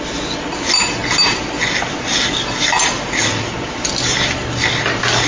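Metal spoon stirring powdered jaggery into red poha flour in a glass bowl: soft repeated scraping through the powder, with a few sharp clinks of the spoon against the glass, two close together about a second in.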